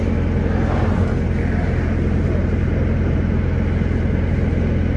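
Steady low mechanical drone of running machinery, an even engine-like hum that holds unchanged throughout.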